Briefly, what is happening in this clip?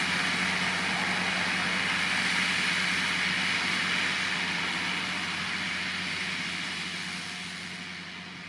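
Vredo VT3306 self-propelled slurry injector working the field, engine and machinery running.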